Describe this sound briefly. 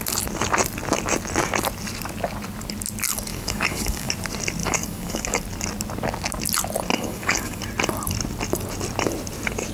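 Close-miked chewing of a sushi roll, with many irregular sharp mouth clicks and crunches.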